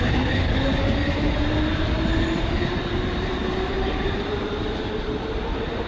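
Hamburg S-Bahn class 472/473 electric train pulling away over the rumble of its wheels, its traction motors giving a whine that rises steadily in pitch as it accelerates. The sound fades slightly as the train draws off.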